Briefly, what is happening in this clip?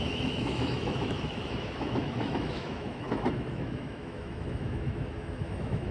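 Thameslink Class 700 electric multiple unit pulling out of the platform with a steady rumble.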